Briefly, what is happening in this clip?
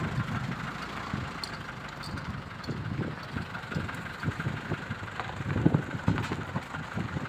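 A vehicle's engine running while it drives along, with irregular low rumbles and thumps.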